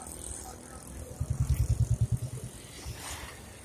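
Street traffic, with a vehicle's engine passing close by: a low, rhythmic putter for about a second in the middle, over a steady background of road noise.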